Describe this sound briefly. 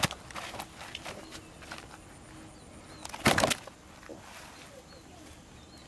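Sharp thumps and rustling as a large pacu is worked out of a landing net and held down on grass.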